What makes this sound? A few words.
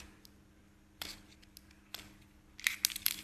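candy wrapper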